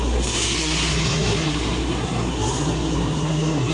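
A steady low mechanical hum, with a hiss that starts about half a second in and fades over a second or so, and a fainter hiss near the end.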